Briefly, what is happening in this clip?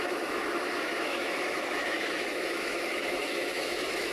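A vehicle going past.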